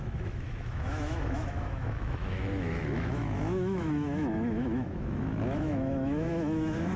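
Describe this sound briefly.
MX2 motocross bikes racing, their engines revving hard and dropping back again and again through gear changes and jumps, the pitch swinging up and down the whole time.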